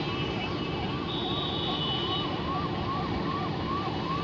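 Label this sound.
ambulance siren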